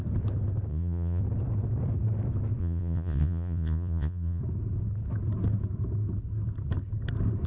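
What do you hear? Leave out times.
A steady low rumble with scattered light clicks and rattles.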